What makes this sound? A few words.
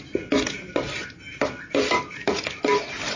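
spoon and bowl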